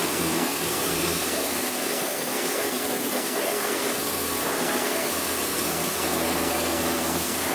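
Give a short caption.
Kärcher K2 electric pressure washer running steadily, its pump motor humming under the loud hiss of the dirt blaster lance's water jet as it blasts caked grass off the underside of a metal lawnmower deck.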